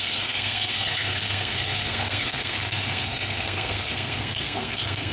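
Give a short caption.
Chopped onion, ginger, garlic and green chillies hitting hot mustard oil in a kadai.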